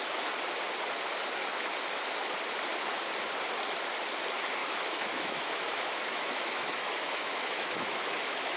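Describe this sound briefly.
Shallow stream rushing over a stony bed through riffles: a steady, even rush of water.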